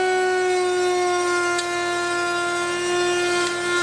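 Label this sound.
router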